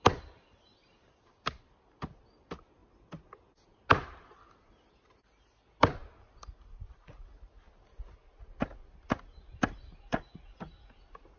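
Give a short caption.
An axe fitted with a field-made replacement handle chops and splits hard wood, with many sharp chopping blows at irregular intervals.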